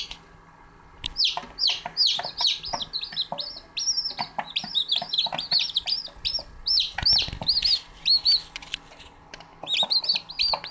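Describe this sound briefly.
Newly hatched blue-egg chicken (cheonggye) chicks peeping: rapid runs of short, high, downward-sliding peeps, with a couple of brief lulls.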